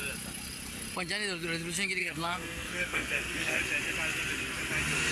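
Road traffic: vehicle engines running close by, a steady low rumble, with people's voices about a second in.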